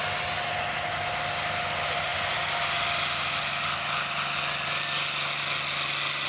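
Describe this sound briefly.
Diesel John Deere pulling tractor running flat out under load as it drags a weight sled, a steady loud engine drone.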